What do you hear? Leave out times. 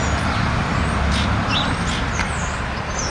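Outdoor farmyard ambience.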